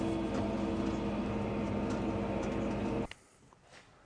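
Fendt tractor engine running steadily, heard from inside the cab while it pulls a slurry tanker. The drone cuts off suddenly a little over three seconds in, leaving a faint low hum.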